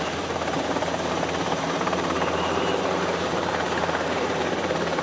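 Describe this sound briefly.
Military helicopter flying low overhead and away.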